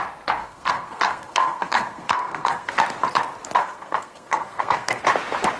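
Horse's hooves clip-clopping on wet cobblestones as a horse-drawn carriage moves along, about three ringing hoofbeats a second.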